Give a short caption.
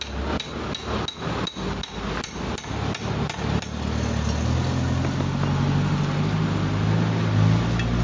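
Sharp metal taps and clicks from a hand tool working at a Honda CBR's rear disc brake caliper.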